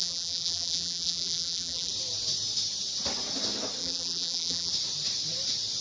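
Steady, high-pitched buzzing of an insect chorus, with a short faint voice-like call a little past the middle.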